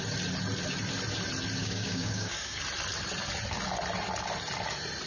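Kitchen tap running steadily onto pieces of lamb liver in a plastic colander, the water splashing through into a stainless steel sink.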